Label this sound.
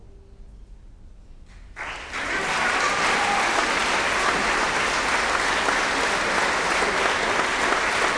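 audience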